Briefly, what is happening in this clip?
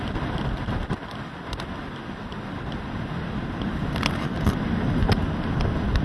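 Hurricane wind buffeting the microphone as a low, gusty rumble.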